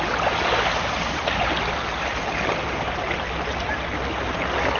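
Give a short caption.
Shallow rocky river running over stones, with the splashing steps of someone wading across through the water.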